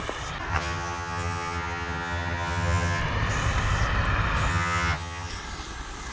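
Aerosol spray-paint can hissing steadily as green paint is sprayed onto a concrete wall, with a single click about half a second in. The hiss drops in level about five seconds in.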